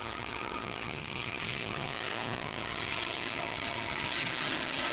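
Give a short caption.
Jet airliner's engines growing steadily louder as the plane approaches and passes close by, with a high fan whine that slowly falls in pitch.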